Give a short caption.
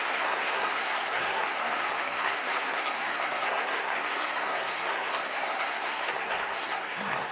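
Large audience applauding, many hands clapping steadily.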